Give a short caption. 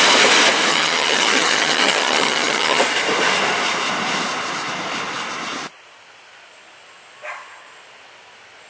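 A train rolling past close by.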